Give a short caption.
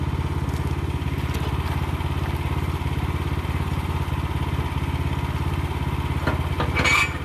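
Wood-Mizer LX25 sawmill's gas engine idling steadily.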